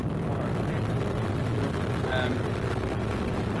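Roar of a Vega rocket's solid-fuel motors at liftoff, played from launch footage: a steady, dense rumble, heavy in the lows, with a brief voice in it about halfway through.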